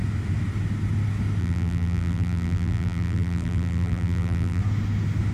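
Cabin noise inside a Fokker 50 on approach: the steady drone of its two Pratt & Whitney Canada PW125B turboprops and six-bladed propellers, a strong low hum with a thin high tone above it.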